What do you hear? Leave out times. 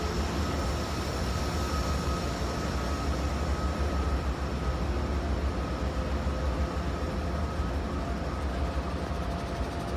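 Amtrak P42DC diesel locomotive's 16-cylinder engine idling: a steady, loud low rumble with a steady whine above it.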